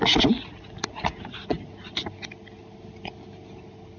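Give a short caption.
Scattered light clicks and scrapes from fingers handling a small printed circuit board.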